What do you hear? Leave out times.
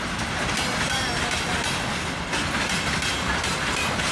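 ChME3 diesel shunting locomotive hauling a train of tank cars past: a steady low engine and rolling rumble with many scattered wheel clacks over the rail joints.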